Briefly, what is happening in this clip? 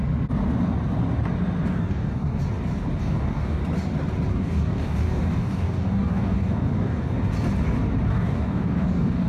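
Interior of a city transit bus in motion: the engine and road noise run steadily, with the engine pitch shifting now and then.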